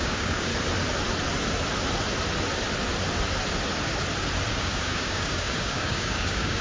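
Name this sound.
stream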